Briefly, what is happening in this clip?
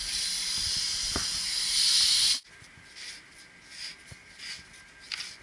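Steady hiss of pressure escaping at a ball valve on the refilled copper water-loop piping of a water-source heat pump.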